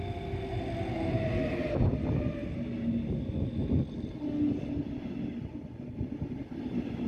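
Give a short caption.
Electric locomotive hauling a regional train of double-deck coaches past at close range.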